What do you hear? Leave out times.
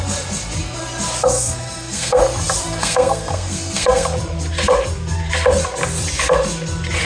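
HSC3 Apex Ultra gyuto chef's knife chopping zucchini into cubes on an end-grain wooden cutting board.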